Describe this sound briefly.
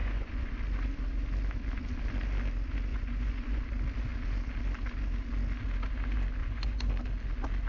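Wind buffeting an action camera's microphone while riding a bike along a dirt trail: a steady rush and rumble with tyre noise underneath.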